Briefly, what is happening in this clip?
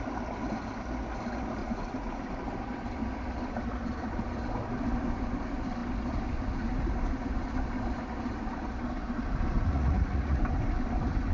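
Steady electrical buzzing hum of an electrofishing shocker running while its electrode rod is worked in the water.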